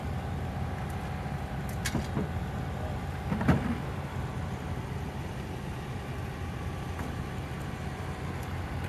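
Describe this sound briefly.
Steady low rumble of a running vehicle.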